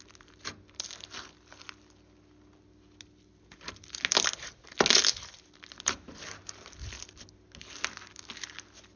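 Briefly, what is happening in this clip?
Hands squishing, folding and stretching a large mound of glossy slime, making irregular clusters of sharp sticky clicks and pops.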